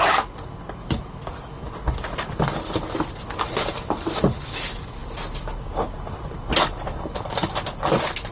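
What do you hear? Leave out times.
Foil trading-card packs crinkling as they are handled and torn open, with the card box and cards being handled: an irregular run of sharp crackles, rustles and clicks.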